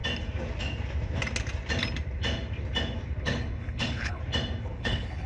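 Ratchet wrench clicking in short strokes, about two a second, as it turns the nut on an Isuzu 4JA1 diesel's fuel pump drive gear. Each click rings with a thin metallic tone. A steady low hum runs underneath.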